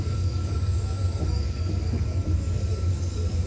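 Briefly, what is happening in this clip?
Passenger train running along the line, heard from inside a carriage at the window: a steady, heavy low rumble of wheels on rail and coach rattle, with a faint thin whine held steady above it.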